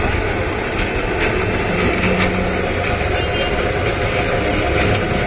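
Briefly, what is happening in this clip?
Steady street traffic noise: engines idling and running, a continuous low rumble with a few faint clicks.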